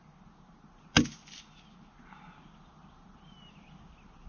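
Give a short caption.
A single .22 LR rifle shot.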